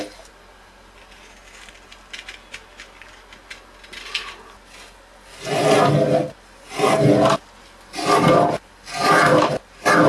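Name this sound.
paper cutter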